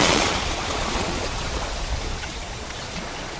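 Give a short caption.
Small waves washing up the sand and over lava rock and drawing back, the hiss of water rising and falling in surges.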